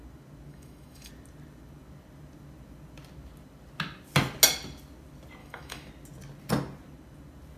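Metal tablespoon clinking against a stainless steel mixing bowl: three sharp clinks about halfway through, the last one the loudest and ringing briefly, then another clink of cutlery near the end.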